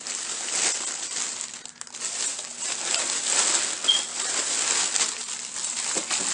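Plastic shopping bag crinkling and rustling as hands dig through it, with many small crackles; it dies away near the end.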